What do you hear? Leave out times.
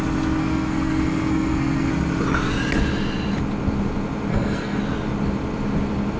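An engine drones steadily in a low hum.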